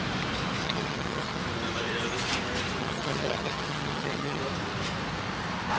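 Steady road traffic noise, an even background rumble of passing vehicles.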